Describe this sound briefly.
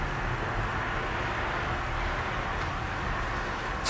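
Steady low background rumble.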